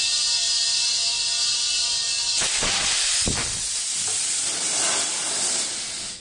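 Compressed air hissing steadily into a glass jug through a hose fitting, with a thin whistle over it. About three seconds in, the stopper pops out with a loud crack, followed by a second sharp knock; this sudden release of pressure is what makes the cloud form. The hiss runs on, then cuts off near the end, followed by a short click.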